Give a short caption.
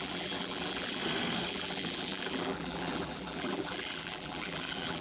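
Hand-held gouge cutting into a wooden disc spinning on a wood lathe: a loud, rough scraping hiss of the cut over the lathe's motor.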